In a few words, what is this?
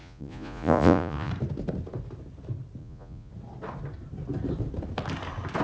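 thuds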